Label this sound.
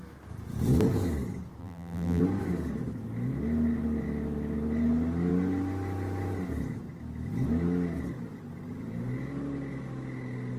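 car engine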